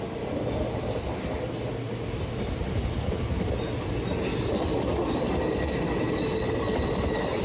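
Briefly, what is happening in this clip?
A passing diesel-hauled passenger train.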